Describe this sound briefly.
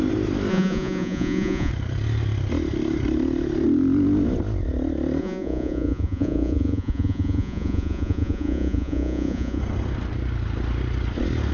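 Dirt bike engine running close by, its pitch rising and falling as the throttle opens and closes.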